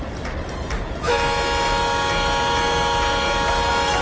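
Locomotive air horn blowing a loud steady chord for about three seconds, sagging in pitch as it cuts off, then sounding again just before the end, over a steady low rumble.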